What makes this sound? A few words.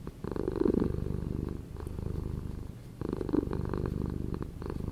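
cat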